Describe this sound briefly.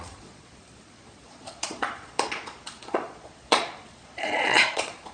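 A small sealed surprise packet being worked at with the fingers.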